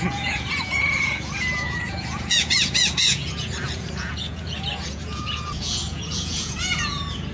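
Caged chickens and other birds calling: many short chirps and calls throughout, with a loud run of four sharp squawks about two and a half seconds in and another call near the end.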